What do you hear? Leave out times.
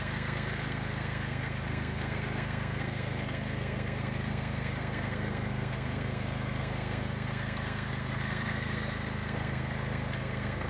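Craftsman lawn tractor engine running steadily under load, towing a homemade wooden land plane that scrapes and grinds across loose gravel.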